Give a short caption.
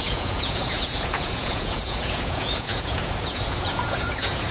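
Small birds chirping over and over in quick, high calls, over the steady sound of falling rain.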